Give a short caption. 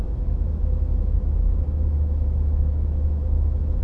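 A loud, deep, steady rumble with a constant hum held under it.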